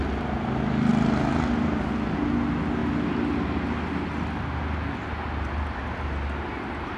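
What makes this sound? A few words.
engine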